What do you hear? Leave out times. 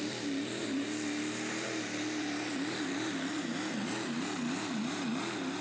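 Chevrolet Silverado pulling truck's turbo diesel engine running flat out under load as it drags a weight-transfer sled down the track, its pitch wavering up and down.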